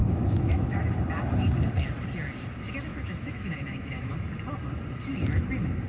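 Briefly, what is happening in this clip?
Steady road and engine rumble of a car at freeway speed, heard from inside the cabin.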